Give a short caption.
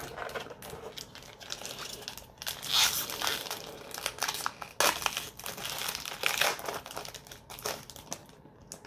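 A foil Yu-Gi-Oh booster pack being torn open and crinkled in the hands.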